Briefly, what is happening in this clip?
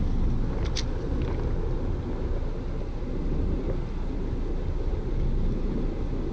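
Steady low rumble of wind buffeting the camera microphone, with a few faint clicks of rod and reel handling.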